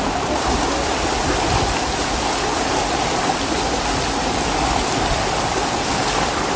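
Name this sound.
rain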